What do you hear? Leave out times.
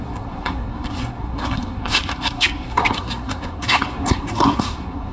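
Tennis shoes stepping and scuffing on a hard court, with a few sharp knocks of a tennis ball off racket strings and court.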